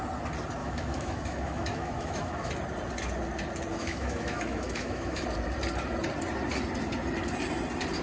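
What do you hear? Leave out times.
Sawmill machinery running steadily.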